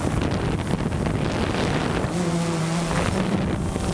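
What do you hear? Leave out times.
Quadcopter drone's motors and propellers whining as it flies, heard from the drone's own camera, with wind rushing over the microphone.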